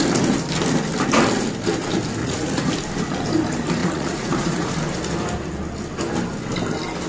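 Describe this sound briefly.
Water pouring from a plastic jug into a plastic bottle in a steady splashing stream, gradually getting quieter.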